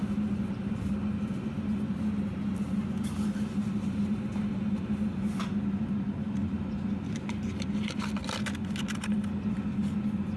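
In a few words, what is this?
box handling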